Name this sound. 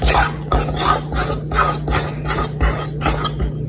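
spoon stirring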